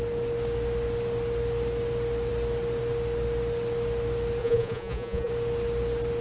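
A steady single-pitched hum in the mid range with a lower hum beneath it, unchanging throughout. No other sound stands out.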